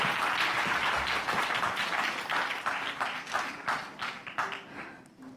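Applause from a small audience, a patter of hand claps that thins out and fades away near the end.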